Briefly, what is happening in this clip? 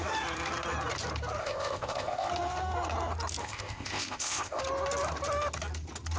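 Caged roosters and hens clucking.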